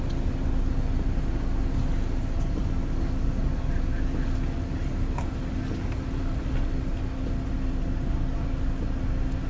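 An engine running steadily at a constant speed, a low hum with one even tone and a rumble beneath it. A faint click comes a little past halfway.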